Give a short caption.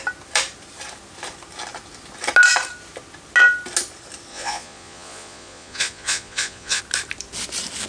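Small stiff brush scrubbing grease off bicycle derailleur and brake parts: a run of short scratchy strokes.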